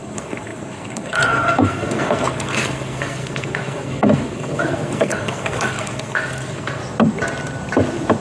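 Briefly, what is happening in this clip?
Paddles stroking the water from a small hand-paddled river boat.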